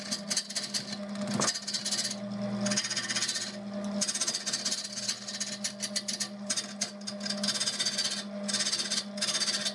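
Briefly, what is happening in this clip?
Turning gouge cutting into a large log spinning on a Burt wood lathe.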